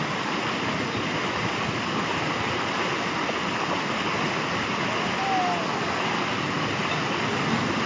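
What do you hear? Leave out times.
Steady outdoor rushing noise, like running water, with no distinct events.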